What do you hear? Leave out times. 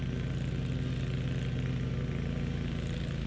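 Small engine of lawn-care power equipment running steadily at working speed, with a rushing noise that swells briefly now and then.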